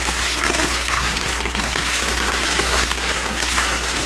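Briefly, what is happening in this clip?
A clear plastic bag full of small shiny pink pieces being squeezed and kneaded by fursuit paws close to the microphones.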